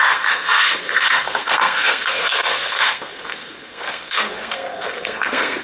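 Hands rubbing and pressing grip tape down onto a skateboard deck: a run of soft, scratchy brushing strokes in the first half or so, then a few faint taps.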